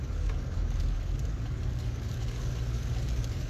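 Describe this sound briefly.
Steady low rumble and hiss of a car driving on a wet road, heard inside the cabin.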